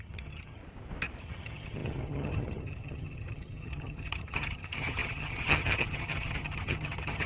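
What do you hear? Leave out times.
Riding noise picked up by a bicycle-mounted camera: wind on the microphone and tyre rumble growing steadily louder as the bike picks up speed. Occasional sharp clicks and rattles come from the bike going over bumps.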